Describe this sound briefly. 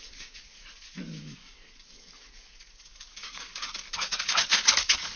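Dogs panting close by, in two loud stretches of rapid breaths.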